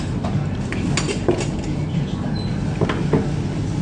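Chopsticks clicking against a rice bowl: a handful of short, sharp clicks, the loudest about one and a half seconds in, over a steady low background hum.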